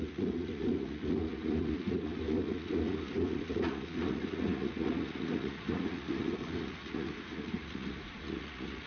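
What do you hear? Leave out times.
Heavy diesel machinery running as a sugar beet cleaner-loader works loading beets onto a lorry.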